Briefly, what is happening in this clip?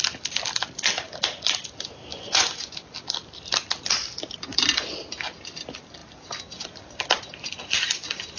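Langoustine shells cracked and peeled by hand, mixed with crunchy chewing.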